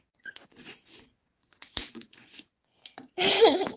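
Slime being stretched and popped: a few sharp little pops and faint crackling as air pockets in it burst. Near the end a brief loud voice sound cuts in.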